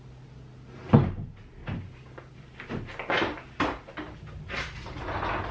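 A series of irregular knocks and clunks, the loudest a sharp knock about half a second in, over a low steady hum.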